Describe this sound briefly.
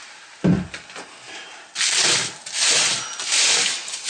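Straw whisk broom sweeping soot and crumbled debris off the top of an old brick stove in quick, regular strokes.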